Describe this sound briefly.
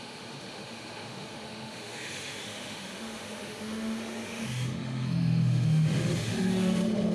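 Optical hand edger's motor and grinding wheel running with a steady whine while an eyeglass lens is held against the wheel to smooth its edge.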